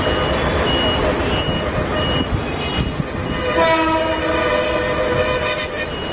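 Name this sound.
train horn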